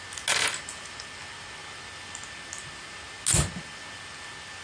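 K'nex plastic pieces being fitted together by hand: a short rattle of clicks about half a second in, then a single louder snap about three and a half seconds in.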